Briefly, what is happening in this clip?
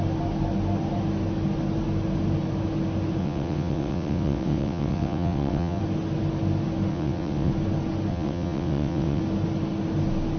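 Steady hum of a kitchen appliance with a constant low tone, holding the same level throughout.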